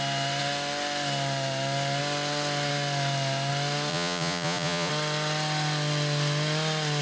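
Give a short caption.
Two-stroke chainsaw engines running at high revs as they rip a squared timber lengthwise on a rail-guided chainsaw mill.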